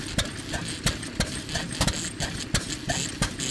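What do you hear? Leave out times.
Hopper-cooled single-cylinder OTORI stationary oil engine of around 1940 (3 hp) running, with sharp exhaust beats at somewhat uneven intervals over a steady mechanical clatter.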